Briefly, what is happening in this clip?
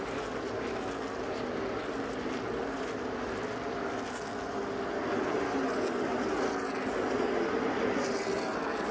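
NASCAR stock cars' V8 engines running at race speed around the track.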